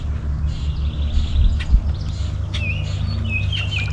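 Birds chirping in short, gliding calls in the second half, over a steady low rumble, with a couple of light knocks about one and a half to two seconds in.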